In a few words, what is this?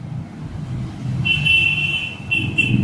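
vehicle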